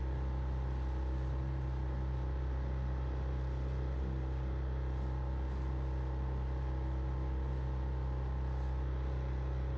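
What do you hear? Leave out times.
Tohatsu 9.8 hp outboard motor running steadily, pushing an inflatable boat along, with a hiss of rushing water.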